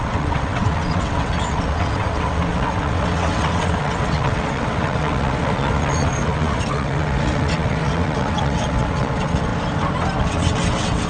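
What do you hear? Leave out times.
Shantui DH17B2 bulldozer working: its diesel engine runs steadily while metal squeals and clatters.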